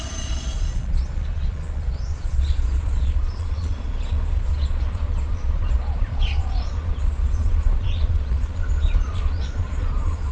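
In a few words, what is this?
train wheels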